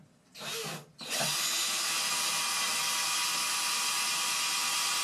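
Cordless drill boring a pilot hole through a birch cabinet frame so the screws won't split the wood: a short burst about half a second in, then a steady run at constant speed.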